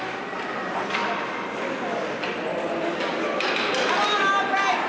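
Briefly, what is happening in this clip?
Youth ice hockey game heard from rinkside: a steady rink din with scattered knocks of sticks and puck.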